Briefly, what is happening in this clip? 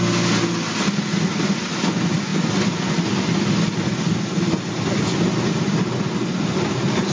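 Cabin sound of a Lake amphibious aircraft's single pusher piston engine running steadily on landing approach, easing slightly lower in pitch.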